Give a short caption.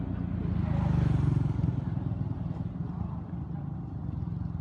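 Motor vehicles passing on the road.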